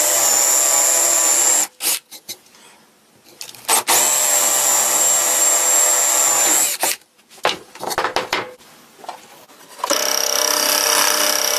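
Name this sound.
drill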